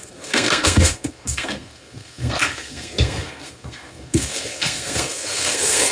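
Cardboard shipping box being handled, with a few light knocks and scrapes, then plastic bubble wrap rustling and crinkling from about four seconds in, growing louder.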